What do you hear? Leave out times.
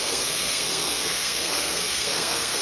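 Water spraying from a hose wand onto a soaked area rug.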